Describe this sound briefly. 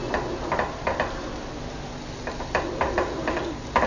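A paratha-wrapped chicken roll deep-frying in a pan of hot oil: a low sizzle with irregular ticks and pops as the spatula spoons oil over it.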